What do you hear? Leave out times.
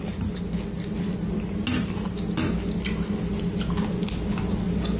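Metal fork and spoon stirring and scraping noodles in a glass bowl, with several sharp clinks of metal on glass.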